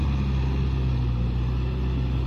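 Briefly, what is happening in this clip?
Kubota M6040 SU tractor's diesel engine running steadily under load while cultivating wet paddy mud.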